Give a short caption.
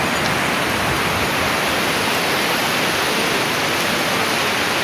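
Steady wash of ocean surf: small waves breaking and running up a shallow sandy beach, an even hiss with no distinct swells.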